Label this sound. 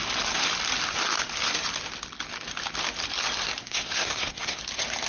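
tissue paper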